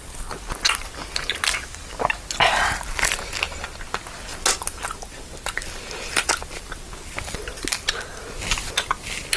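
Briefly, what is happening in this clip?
A person chewing and biting with crisp crunches, eating fried fish and rice by hand. The crunches and mouth clicks come irregularly.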